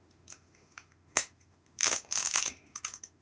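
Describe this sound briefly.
Plastic wrapping of a toy surprise ball crinkling and tearing as it is peeled open by hand.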